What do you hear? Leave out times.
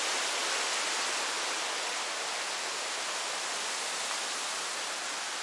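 Creek water rushing, a steady hiss of running water that slowly grows quieter.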